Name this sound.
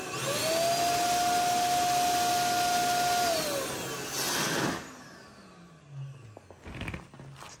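balloon pump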